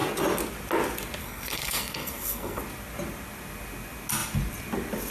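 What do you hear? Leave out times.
Scattered light taps and clinks of small glass bottles being picked up, moved and set down on a desk.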